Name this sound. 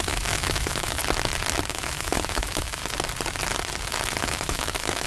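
rain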